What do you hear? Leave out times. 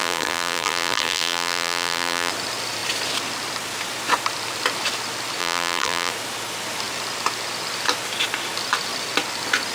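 Plastic spreader working Bondo body filler over a 3D-printed plastic part.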